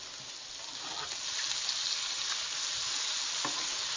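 Chunks of longnose gar searing in butter in a nonstick frying pan, sizzling steadily and growing louder about a second in as the pieces are turned over. A single light click sounds near the end.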